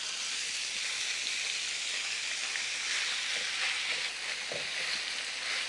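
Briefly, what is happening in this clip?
Diced raw chicken sizzling as it lands in hot oil and garlic in a nonstick frying pan.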